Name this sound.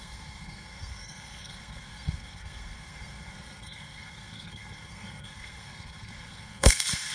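rifle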